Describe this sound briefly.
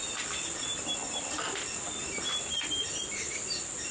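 A steady high-pitched insect drone with scattered bird chirps, and now and then a sharp click.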